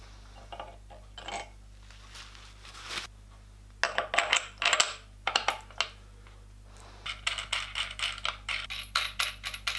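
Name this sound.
metal swarf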